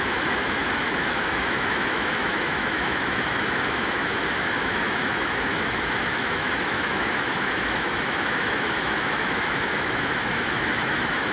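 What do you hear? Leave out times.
Creek water rushing over a shallow rocky riffle: a steady, even rush with no change.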